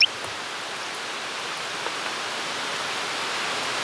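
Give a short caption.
Steady outdoor background hiss.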